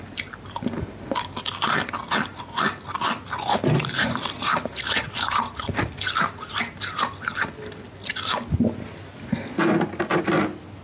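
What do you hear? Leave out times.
Packed freezer frost crunching in rapid, irregular strokes.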